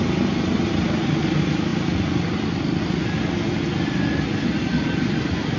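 Steady low rumble of motor vehicle noise, even in level with no clear beat or pitch.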